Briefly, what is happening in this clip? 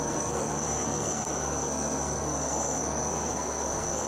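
Insects, crickets by the sound, trilling in one unbroken, high-pitched chorus over a low background rumble.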